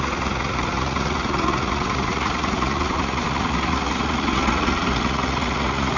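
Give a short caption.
Farm tractor engine running while its front loader handles big bags of fertilizer.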